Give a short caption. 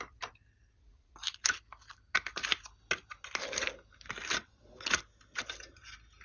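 Slime being handled: squeezed, peeled out of a plastic mold and stretched, giving bursts of sticky crackling and clicking with quiet gaps between.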